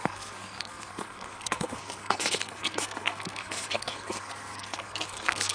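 A horse licking and mouthing a plastic fruit-compote squeeze pouch held to its muzzle, giving irregular smacking clicks and crinkles.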